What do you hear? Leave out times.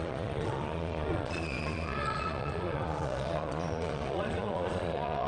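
Badminton play in a large, echoing sports hall: sharp racket hits on shuttlecocks and the players' shoes squeaking on the court floor.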